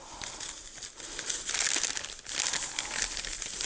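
Plastic bag of dry spice cake mix crinkling and rustling as it is shaken to sprinkle the mix out, in irregular bursts, the loudest about two seconds in.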